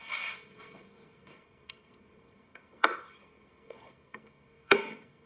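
Sharp metal-on-metal taps, a hammer striking a punch to spread the split end of a taper pin: a light tap, then two hard strikes about two seconds apart, each with a brief ring. A short rustle comes just before them.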